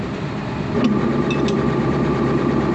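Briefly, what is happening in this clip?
Claas Jaguar 840 self-propelled forage harvester running while chopping corn for silage, its engine and cutting machinery a steady mechanical noise.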